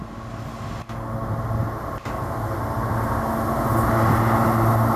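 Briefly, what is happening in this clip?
A WDG4 (EMD GT46MAC) diesel locomotive with a two-stroke engine hauling a passenger train past.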